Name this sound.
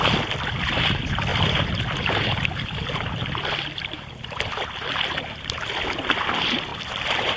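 dog splashing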